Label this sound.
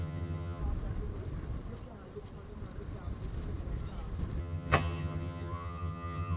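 wind, starting pistol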